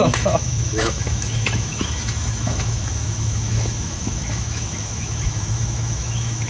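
Insects chirring outdoors in a steady, unbroken high-pitched drone.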